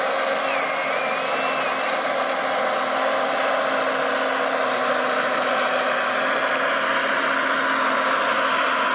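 Radio-controlled Liebherr 956 model excavator running, a steady, even whir with a few constant hum tones.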